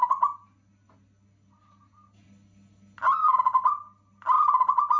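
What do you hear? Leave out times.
Zebra dove (perkutut) cooing.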